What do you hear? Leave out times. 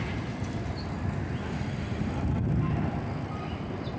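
City street ambience: a steady wash of traffic noise from cars on the avenue.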